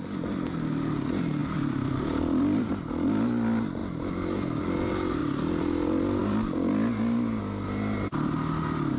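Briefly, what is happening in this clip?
Suzuki RM-Z450 motocross bike's four-stroke single-cylinder engine heard from on board. It revs up and falls back again and again as the throttle is worked and the gears change while riding a lap.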